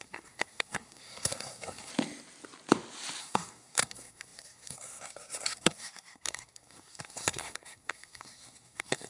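Handling noise: irregular sharp clicks, taps and light rustling as a cardboard tablet box is moved about on a table and the camera is handled.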